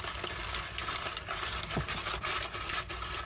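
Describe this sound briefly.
Two light knocks.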